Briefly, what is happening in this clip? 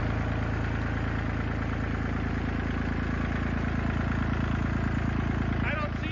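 Kubota D1703 three-cylinder direct-injection diesel running steadily. It is running just after its injection pump was refitted with one factory shim removed, which advances the injection timing.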